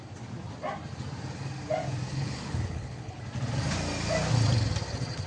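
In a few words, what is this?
motorcycle engine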